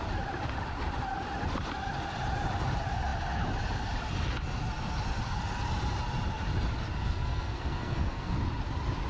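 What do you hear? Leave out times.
Sur-Ron electric dirt bike riding along a dirt trail: the electric motor whines steadily, its pitch wavering slightly with speed, over a heavy rumble of wind on the microphone.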